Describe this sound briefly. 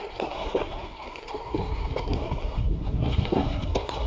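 Hooked tiger trout thrashing and splashing at the surface of shallow lake water as it is played in toward the net.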